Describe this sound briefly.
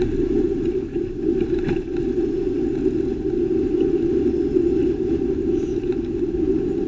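Road noise from a bicycle-mounted camera riding through city traffic: a steady low rumble, with cars running alongside.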